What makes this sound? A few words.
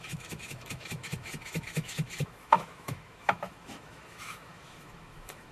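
scraping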